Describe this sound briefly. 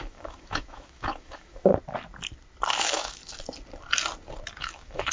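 A person eating hotteok and grilled rice cake close to the microphone.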